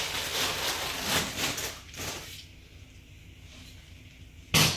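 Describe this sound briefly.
Plastic wrap and cardboard packaging rustling and crinkling as barbecue grill parts are pulled out of their box.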